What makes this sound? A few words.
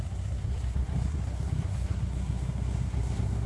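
car engine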